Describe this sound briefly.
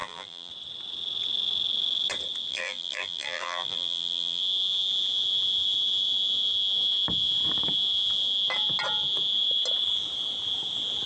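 Metal utensils clinking against pots and dishes in scattered sharp taps, as food is dished out.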